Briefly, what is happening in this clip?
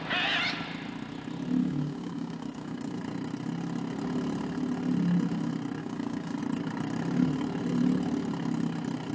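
Small boat's outboard motor running steadily.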